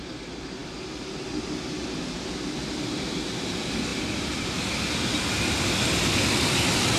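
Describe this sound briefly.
Electric container freight train approaching and passing below.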